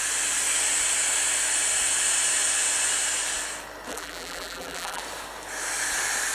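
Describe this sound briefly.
Breath blown by mouth into the valve of an inflatable vinyl clownfish pool toy.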